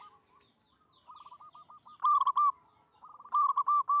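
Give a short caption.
Zebra dove (perkutut) cooing in repeated phrases of rapid, stuttering coos.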